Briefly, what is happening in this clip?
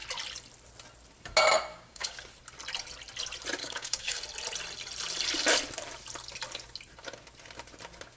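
Water running and pouring as emptied tomato cans are rinsed out, with two sharp knocks.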